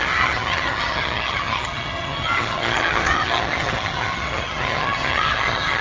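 Many girls' voices calling and shouting at once, overlapping continuously, with players' shoes moving on the hard court.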